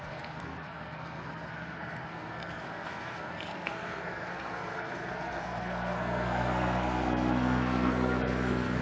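Vintage cars driving round a bend, their engines growing louder as they approach. Near the end a car horn gives a quick run of short toots.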